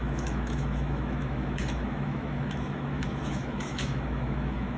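Tarot cards being handled: a handful of light, short clicks and snaps as the deck is shuffled and a card is laid down, over a steady low hum.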